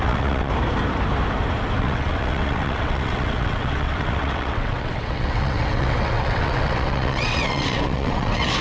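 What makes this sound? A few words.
truck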